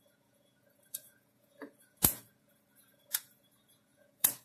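Electric Shepherd ESM 200 fence energizer pulsing with its output dead-shorted from fence terminal to ground through pliers: five sharp snaps about a second apart, two of them louder. Each snap is one pulse of the charger.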